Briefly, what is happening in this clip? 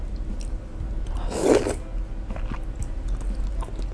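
Close-up mouth sounds of a person eating instant noodle soup and soft fried egg from a spoon.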